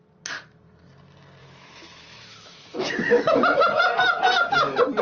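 A beer can cracked open with a short sharp hiss, then a soft fizz as it foams over. About three seconds in, two men burst out laughing.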